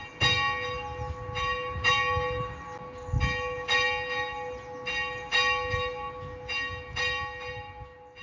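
Church bell ringing, struck again and again, each strike leaving a long ringing tone. The strikes thin out and the ringing dies away shortly before the end.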